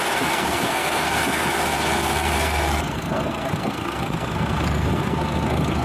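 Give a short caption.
Diesel engine of a small Mitsubishi BD2G crawler bulldozer running.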